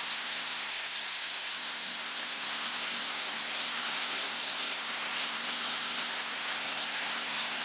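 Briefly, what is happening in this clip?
Atlas Copco GA315 VSD oil-injected rotary screw air compressor running: a steady hiss of air with a steady low hum underneath.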